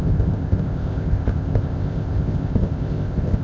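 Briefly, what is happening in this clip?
Steady low rumble of a car's engine and tyres on a wet road, heard from inside the moving car's cabin.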